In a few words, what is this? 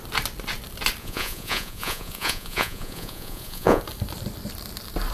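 pepper mill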